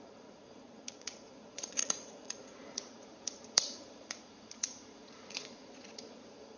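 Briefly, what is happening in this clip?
Sporadic small metallic clicks, ticks and a short scrape from hand tools working at the retaining clips of a lock cylinder while it is being dismantled. The few louder clicks are sharp and isolated.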